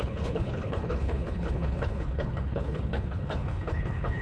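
Yanmar TF85 single-cylinder diesel engine on a walk-behind hand tractor idling with a fast, even knock.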